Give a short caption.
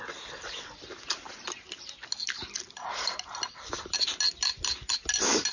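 Chopsticks clicking and scraping against a porcelain rice bowl as rice with sour long beans is shovelled into the mouth, with chewing in between. The clicks come many times, quick and irregular.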